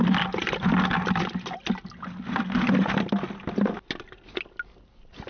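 Water splashing and bubbling in a steel stockpot of cooked clams as a hand reaches in and lifts clams out. Loud for about four and a half seconds, then scattered clicks of clam shells knocking.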